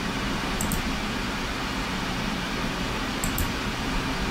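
Computer mouse clicks, each a quick double tick of press and release, three or four times, over a faint steady room hiss.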